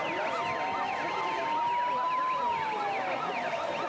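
Several sirens sounding at once: fast repeating yelps overlap slower wails that rise and fall in pitch.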